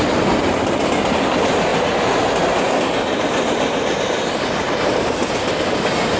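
Freight cars of a fast-moving train, autoracks and then covered hoppers, rolling past close by. Their steel wheels make a steady, loud rolling noise on the rails.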